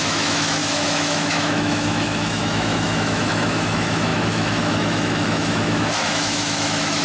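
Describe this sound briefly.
Diesel engine of a Yulong XP-series mobile wood chipper running steadily under load.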